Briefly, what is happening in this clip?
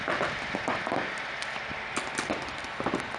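Paintball markers firing: scattered single pops and short strings of shots.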